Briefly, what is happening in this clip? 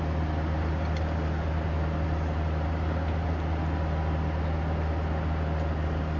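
Mini excavator's diesel engine running at a steady drone, with a few faint clicks over it.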